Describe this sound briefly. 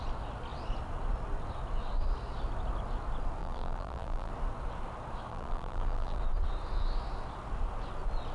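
Outdoor nature ambience: small birds calling in short, rapid chirping runs over a steady background hiss, with a low rumble that comes and goes.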